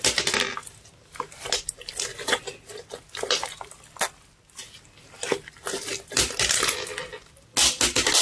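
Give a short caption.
Hands kneading, folding and pressing a mass of crunchy slime studded with small beads, giving irregular runs of crackling and popping with short pauses between them.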